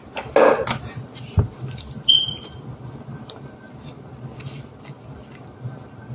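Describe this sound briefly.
A block of baked cornstarch being crunched by hand.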